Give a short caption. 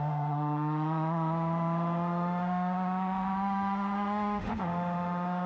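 Formula Mazda race car's rotary engine accelerating hard through the gears.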